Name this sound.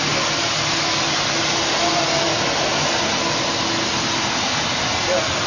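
floor scrubber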